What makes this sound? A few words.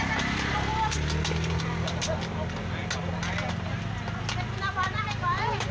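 motorcycle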